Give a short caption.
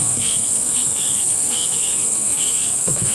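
A steady high-pitched insect chorus.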